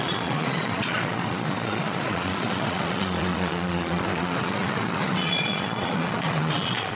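Street traffic noise of passing road vehicles, with a low engine rumble in the middle and a few short horn toots. A single sharp clink of steel serving ware comes about a second in.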